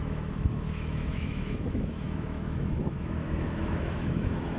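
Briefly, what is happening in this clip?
A vehicle engine running steadily, a continuous low rumble with traffic-like noise around it.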